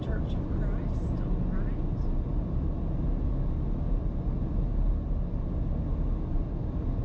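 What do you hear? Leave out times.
Steady low rumble of a car driving along a road, tyre and engine noise with no change in speed.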